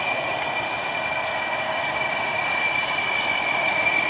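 Jet aircraft turbine engines running, a steady high-pitched whine over a rushing hiss.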